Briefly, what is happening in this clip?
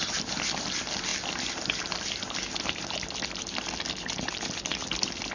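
Chicken simmering in sauce in a nonstick pan, bubbling and sizzling.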